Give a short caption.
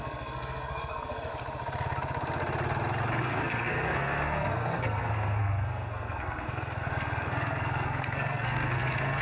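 Small motorcycle engine running while riding, with wind and road noise.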